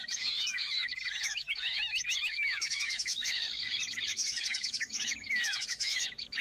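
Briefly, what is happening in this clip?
Dense, loud chatter of many small birds, fast overlapping chirps and squawks without a break: a bird-lure (pikat) call of busy small-bird noise, meant to draw small birds in.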